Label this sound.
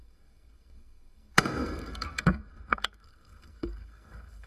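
explosive charge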